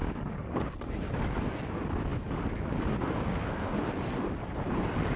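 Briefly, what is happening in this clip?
Wind buffeting a GoPro Hero 4 Session's microphone at speed over a snowboard's base and edges scraping across groomed snow.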